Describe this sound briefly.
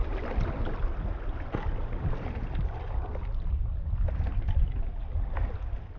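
Wind buffeting the microphone in an uneven low rumble, with small waves lapping and splashing against shoreline rocks.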